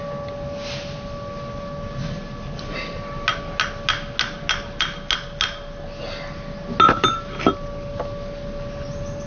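Hammer tapping metal on a Bajaj Pulsar's disc brake caliper during a brake pad change: a run of about eight quick ringing strikes, three to four a second, then a few more knocks a second or so later.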